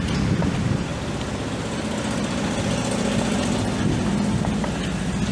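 The 427 cubic-inch V8 gas engine of a 1973 Chevrolet C65 truck, running steadily.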